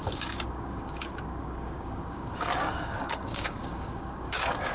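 Short spells of small clinks and rattles from handling things, at the start, about three seconds in and near the end, over a low steady hum in a car.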